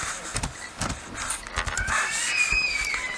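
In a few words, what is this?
computer keyboard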